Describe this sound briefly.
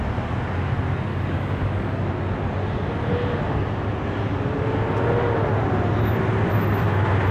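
Road traffic at an intersection: a steady wash of tyre and engine noise from passing cars.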